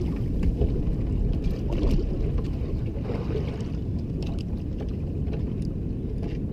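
Dungeness crabs being sorted and measured: short clicks and scrapes of crab shells and claws against a plastic crab gauge and the wire crab pot, over the boat's steady low rumble.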